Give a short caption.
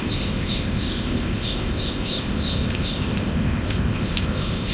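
A cat chewing dry kibble close by, with scattered sharp crunches over a steady low hum.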